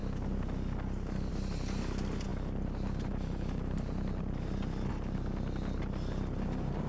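Steady low rumble of a car on the move, heard from inside the cabin: engine and road noise.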